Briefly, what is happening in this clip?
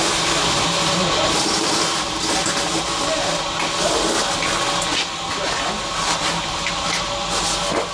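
GWR Hall class steam locomotive standing in steam over the pit, giving a steady hiss, with scattered light metallic knocks and clicks from work on its underside.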